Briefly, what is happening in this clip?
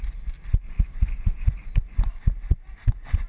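Footsteps of a child running, picked up through a body-worn action camera.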